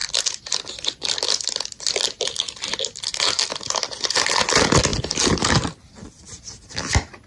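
Foil Pokémon card booster pack being torn open and crinkled: a dense crackling rustle, loudest about four seconds in, that then thins to a few scattered ticks and one sharp click near the end.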